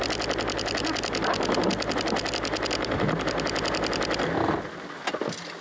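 Car engine idling with a rapid, even clatter and a low hum, switched off about four seconds in, followed by a few sharp clicks.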